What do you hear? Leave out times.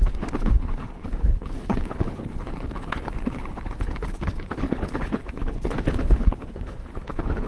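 Mountain bike descending rough forest singletrack: knobbly tyres crunching over dirt and loose stones, with constant knocks and rattles from the bike over the bumps.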